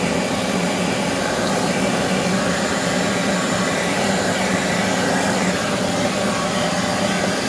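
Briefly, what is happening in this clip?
Bissell Pet Hair Eraser vacuum running steadily, its nozzle sucking dirt out of a plastic shop-vac canister.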